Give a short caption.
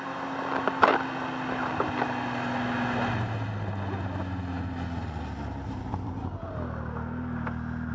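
A snowmobile approaching along the trail, its engine getting steadily louder.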